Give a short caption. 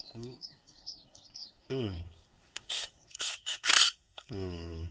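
Small birds chirping in quick repeated series.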